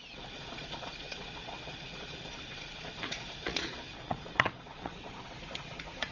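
Spam sizzling and hissing loudly as it cooks pressed inside a closed electric waffle maker, with a few sharp pops and clicks about three and a half to four and a half seconds in.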